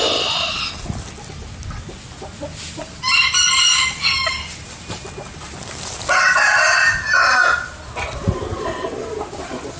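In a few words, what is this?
chicken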